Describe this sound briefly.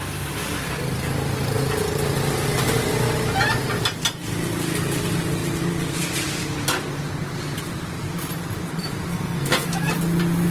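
Street traffic noise with motorcycle and car engines running, joined by scattered metallic clicks and clinks from the tyre changer and steel wheel rim.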